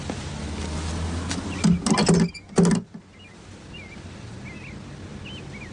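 Knuckles knocking on a wooden front door: a quick run of loud knocks about one and a half seconds in, stopping about a second later, followed by faint bird chirps.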